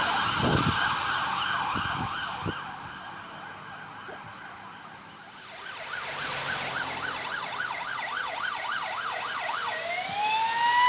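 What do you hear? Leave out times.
Emergency vehicle sirens passing at speed. An ambulance's fast warbling siren grows steadily louder.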